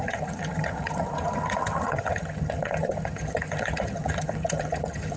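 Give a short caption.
Underwater sound on a rocky reef: a steady crackle of many small, irregular clicks over a low wash.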